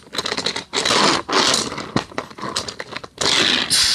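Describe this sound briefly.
Plastic toy trains and track pieces being handled: repeated clicks, knocks and short scraping scuffs as they are moved and bumped together.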